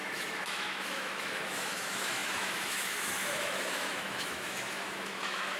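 Ice hockey arena ambience during play: a steady wash of noise from skates on the ice and the rink, over a constant low hum, with a few faint stick or puck clacks.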